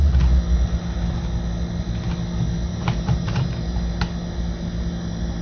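Scattered light clicks and taps of a screwdriver and small parts being handled while the star screws holding the power cord to an angle grinder's switch are undone, over a low steady hum.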